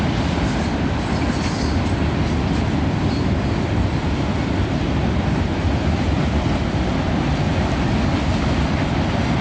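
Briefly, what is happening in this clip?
Freight train cars rolling past at a steady pace: a continuous rumble of steel wheels on rail with a clickety-clack over rail joints, and high wheel squeals now and then.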